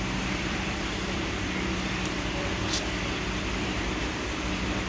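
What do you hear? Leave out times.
Steady low mechanical background hum, with a few faint clicks from hand-sewing a sail slider's webbing with needle, thread and sailmaker's palm.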